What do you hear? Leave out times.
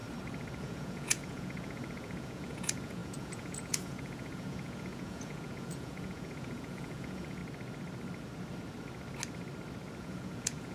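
Hair-cutting scissors snipping wig bangs.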